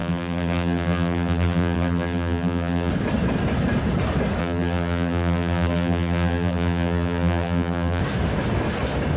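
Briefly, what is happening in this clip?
Freight wagons of a passing train rolling by close at hand: a steady rumble of steel wheels on rail, full of rapid clicks as the wheels run over rail joints, with a faint thin whine running through it.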